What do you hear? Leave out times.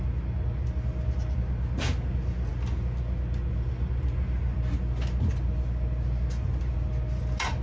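Steady low machine hum throughout, with a few sharp clicks and taps from fiber tubes being handled and fitted into a plastic splice closure.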